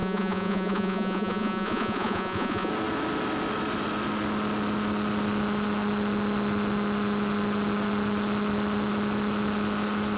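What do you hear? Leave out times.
Electric motor and propeller of a small FPV model airplane running steadily under power: a steady pitched hum with a high whine over rushing airflow.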